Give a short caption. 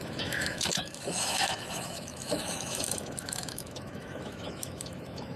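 Clicks and scrapes of a fishing rod and reel being worked while a big fish pulls against strong river flow, with a few short grunts or breaths from the angler.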